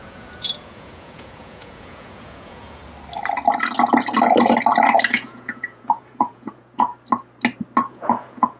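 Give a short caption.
Water from a miniature kitchen faucet splashing into a small steel pot of whole mushrooms.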